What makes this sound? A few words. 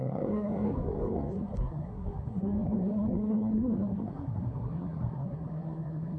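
car engine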